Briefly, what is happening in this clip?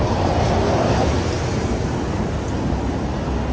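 Traffic noise from a busy city road.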